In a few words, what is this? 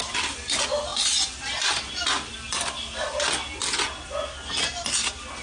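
spatula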